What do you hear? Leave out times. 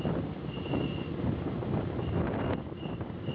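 Motorcycle ride at road speed: steady wind rush over the microphone mixed with the engine running.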